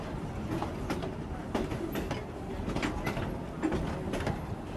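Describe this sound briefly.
A train rolling along at speed, heard from aboard: a steady rumble with the wheels clicking sharply and irregularly over the rail joints.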